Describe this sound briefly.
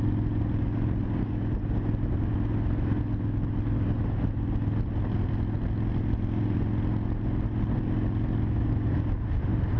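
Harley-Davidson Sportster 1200 Custom's air-cooled V-twin running under way at road speed, mixed with rumbling wind noise on the microphone.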